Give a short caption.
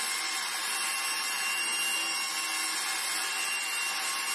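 Electric angle grinder with a polishing pad running steadily and rubbing over a marble slab: a constant motor whine over the scrub of the pad on stone.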